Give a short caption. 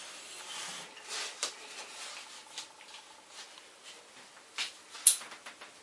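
Hands handling a small circuit board and its wires: rubbing and scraping.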